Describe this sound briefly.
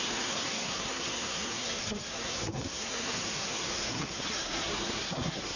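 Loud, steady rush of torrential rain and strong gusting wind, with the wind buffeting the microphone into a deep rumble.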